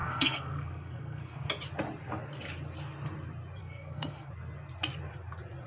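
Metal ladle stirring chunks of roast pork in a metal wok, clinking sharply against the pan several times, with the two loudest knocks close together near the end. A low steady hum runs underneath.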